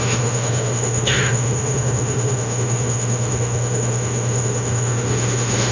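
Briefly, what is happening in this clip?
Steady high-pitched chorus of insects trilling, with a few faint clicks and a low steady hum beneath.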